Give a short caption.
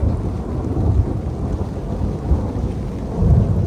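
Rain falling steadily.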